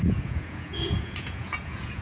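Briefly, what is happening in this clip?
A few light metallic clicks of a steel spoon against a steel bowl over faint outdoor background.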